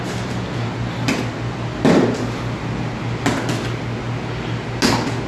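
Boxing gloves slapping against a defender's forearms and hands as punches are blocked: about six sharp smacks at irregular intervals, the loudest about halfway through, over a steady low hum.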